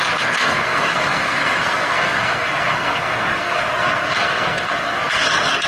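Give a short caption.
Tractor-drawn small square baler and bale bundler working in a hayfield: a steady mechanical rumble and hiss with a few short bursts of clanking and rattling from the machinery.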